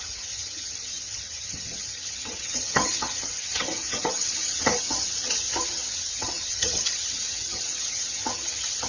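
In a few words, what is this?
frying onions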